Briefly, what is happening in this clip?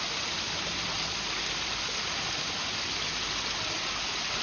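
Steady rush of water from a small waterfall pouring into a pool.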